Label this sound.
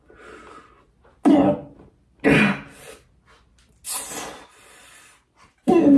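human grunting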